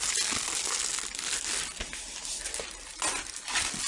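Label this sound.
packaging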